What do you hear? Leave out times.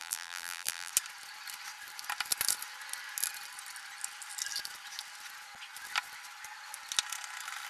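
Scattered small clicks and taps of plastic speaker parts and a screwdriver being handled during reassembly.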